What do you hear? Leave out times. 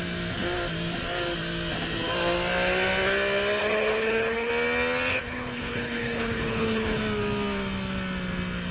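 Yamaha MT-09's three-cylinder engine pulling under way, heard from the rider's seat. Its pitch climbs slowly through each gear and drops sharply at the gear changes, a few times, with steady wind and road noise underneath.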